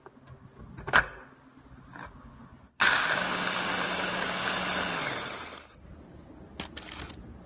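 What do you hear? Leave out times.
Hard biscuits dropping and clattering into a plastic mini chopper bowl, a couple of clicks as the lid goes on.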